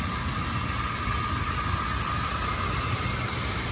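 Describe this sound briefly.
Steady low rumble with a faint, even hum above it, unchanging throughout.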